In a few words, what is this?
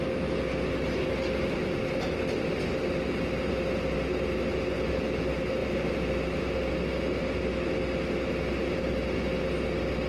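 tractor engine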